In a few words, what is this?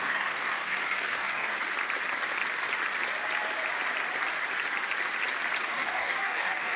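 audience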